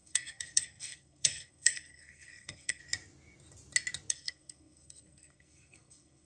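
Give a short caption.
A metal spoon clinks against a ceramic mug in quick, irregular taps as cocoa powder and milk are mixed; some of the louder hits ring briefly.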